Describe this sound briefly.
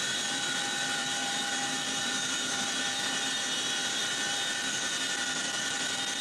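Boeing CH-47 Chinook tandem-rotor helicopter heard from inside its cabin with the rear ramp open: a loud, steady roar of its twin turboshaft engines and rotor drive, with several high whining tones held constant over it.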